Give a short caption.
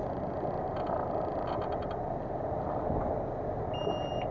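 MAN 26.403 truck's diesel engine running steadily as the truck reverses slowly over dirt, with light crackles from the ground under the tyres.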